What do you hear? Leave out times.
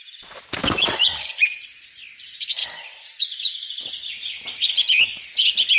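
Small birds chirping on and off, with scattered knocks and taps of toy pieces being handled.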